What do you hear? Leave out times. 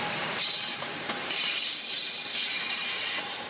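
Passenger train of double-deck coaches behind a CFR electric locomotive rolling through the station, wheels squealing.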